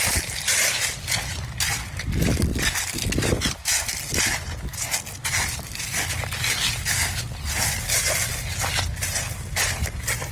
Soundscapes > Nature
Brisk walk in leaves a little wind
I recorded this on my iPhone 17 Pro Max or me walking through the leaves in my yard.
crunch, walking, wind